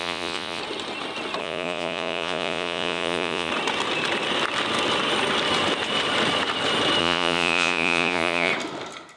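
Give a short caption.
Battery-powered ride-on toy tractors driving over gravel: a steady motor and gear whine over the crunch and rattle of plastic wheels and a towed trailer.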